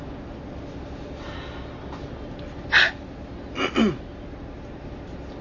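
Two short, loud vocal outbursts over the steady low rumble of an idling bus. The first is a sharp, gasp-like burst about two and a half seconds in. About a second later comes a cry that falls steeply in pitch.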